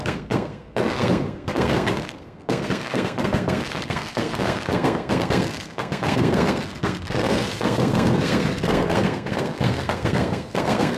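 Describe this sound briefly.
Yanshui beehive fireworks: a rack of bottle rockets and firecrackers going off in a dense barrage. It starts as a steady crackle.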